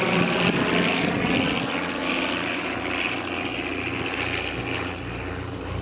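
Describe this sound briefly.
de Havilland Dragon Rapide biplane's two propeller engines droning in a low fly-past.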